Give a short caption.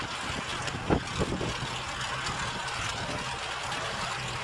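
John Deere walk-behind snowblower's engine running steadily under load while it throws snow.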